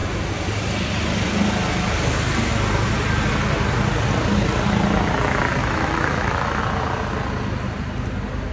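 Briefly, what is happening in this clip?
Road traffic passing.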